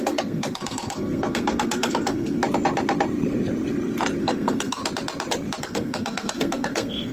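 Soft-faced mallet tapping rapidly on the aluminium engine casing of a Yamaha WR155 engine to knock a part loose during teardown. The taps come in quick runs of several a second, with short pauses between them.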